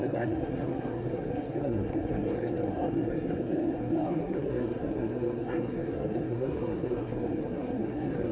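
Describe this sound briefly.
Steady cockpit noise from an airliner flight simulator on approach: the simulated engine and airflow hum runs evenly throughout.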